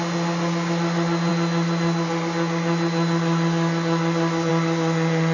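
Random orbital sander running steadily as it sands a pallet-wood tabletop, giving an even motor hum.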